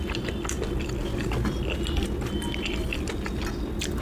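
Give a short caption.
Close-miked eating.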